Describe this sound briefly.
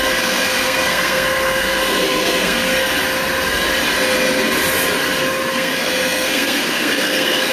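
Electric carpet agitator machine running steadily with a constant motor hum while its brush scrubs the carpet.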